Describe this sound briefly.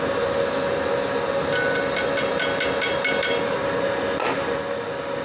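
Multipro MMA 160G-KRK inverter welding machine idling, switched on with no arc struck, with a steady hum from its cooling fan.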